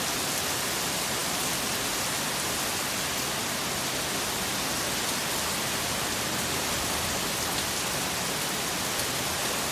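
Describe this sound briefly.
Hard rain falling in a steady, even hiss.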